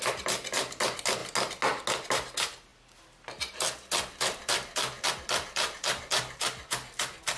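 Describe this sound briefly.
Kitchen knife finely chopping a white onion on a wooden cutting board.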